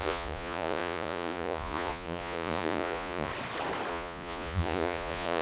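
Small waves lapping and splashing in shallow water, a steady crackly wash, with light wind on the microphone.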